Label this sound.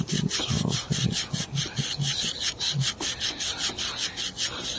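scrubbing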